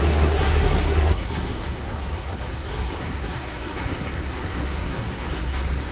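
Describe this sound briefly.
A vehicle engine idling with a steady low hum.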